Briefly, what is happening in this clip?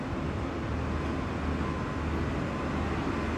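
Truck engine running as a semi-trailer is driven onto a ferry's enclosed car deck.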